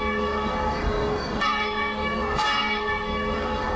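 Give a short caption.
Church bells ringing in a slow, even rhythm.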